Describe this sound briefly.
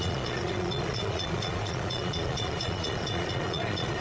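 Amtrak Pacific Surfliner passenger train pulling out of the station.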